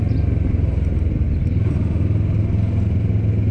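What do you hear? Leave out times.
A motorcycle engine running at steady low revs while riding, with road noise.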